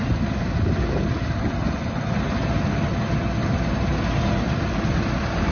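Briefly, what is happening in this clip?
Case IH 2388 Axial Flow combine harvester at work, its six-cylinder turbocharged Cummins diesel running steadily under load, with a tractor's diesel engine running alongside.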